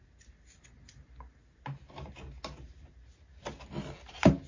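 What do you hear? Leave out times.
Plastic fan of a hair dryer being handled and pushed back onto its motor shaft: plastic rubbing and light knocks.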